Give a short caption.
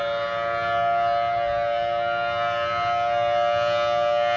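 Federal Signal Thunderbolt outdoor warning siren sounding the Alert (steady tone) signal: a held two-note chord at a constant pitch. Its loudness swells and dips as the rotating horn sweeps toward and away.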